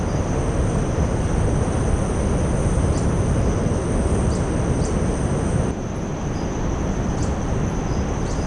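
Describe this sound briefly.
Forest insects: rapid high chirping.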